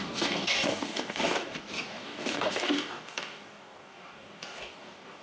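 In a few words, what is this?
borescope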